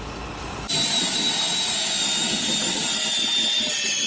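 Cordless drill driving a boat trailer winch through a Sea Socket adapter, winching the boat up onto the trailer. It starts abruptly about half a second in and runs steadily with a high whine that drops slightly in pitch as it goes.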